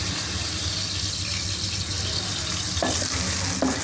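Sliced onions sizzling in hot ghee in a karahi. From about three seconds in, a wooden spoon stirs them, knocking against the pan several times.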